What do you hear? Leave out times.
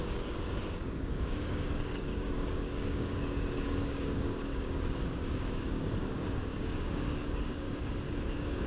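2019 Suzuki DR-Z400's single-cylinder four-stroke engine running steadily at cruising speed, heard through a helmet-mounted lavalier mic under heavy wind rush.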